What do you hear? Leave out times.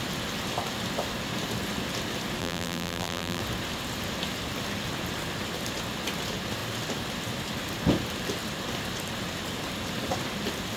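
Rain falling steadily on wet ground, puddles and leaves: an even hiss with scattered single drop ticks.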